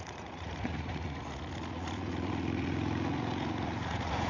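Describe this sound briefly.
Motorcycle engine running at road speed, heard from the bike with wind noise on the microphone.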